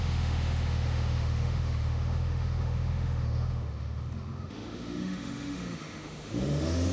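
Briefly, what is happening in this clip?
Four-wheel-drive engines pushing through deep mud holes. A steady low engine note gives way to repeated revving that rises and falls with the throttle.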